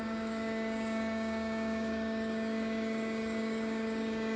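Hydraulic power unit of a scrap car baler press running: the electric motor and hydraulic pump give a steady hum with a strong, even tone.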